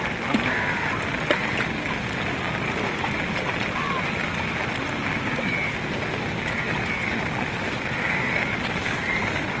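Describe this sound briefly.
Steady open-air hiss of wind and water around wooden fishing canoes, with faint voices of the fishermen.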